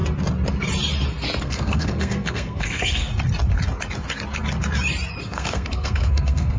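Golden snub-nosed monkey chewing a bitten apple: crisp crunching and clicking bites over a low steady hum.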